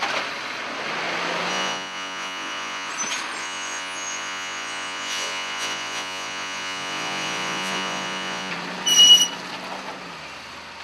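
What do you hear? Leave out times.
Diesel garbage truck with an automated side-loader arm at work: the engine revs up in three rising sweeps as the hydraulic arm lifts and dumps a trash cart, with knocks and clatter from the cart and body.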